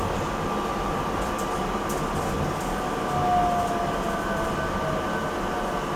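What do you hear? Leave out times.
Silverliner V electric railcar running, heard from inside the cab: a continuous rumble of wheels on rail with a steady electrical whine.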